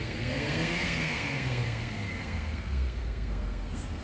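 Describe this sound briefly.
Motor vehicles on the street, their engines rising and falling in pitch as they accelerate and change gear.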